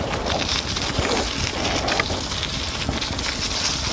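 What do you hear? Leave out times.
Electric mountain bike ridden over a gravel track: tyres crunching over loose stones with many small knocks, over a steady rush of wind on the microphone.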